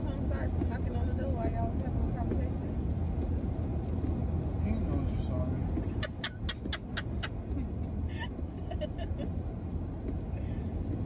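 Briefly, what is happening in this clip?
Steady low rumble of road and engine noise inside a car's cabin while it is being driven.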